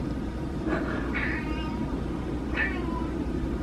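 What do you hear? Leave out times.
House cats meowing.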